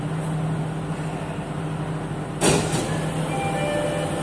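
Interior of a Jakarta MRT train car standing at a station: a steady hum from the car's equipment, broken by a short, sharp burst of noise about two and a half seconds in, with faint short tones after it.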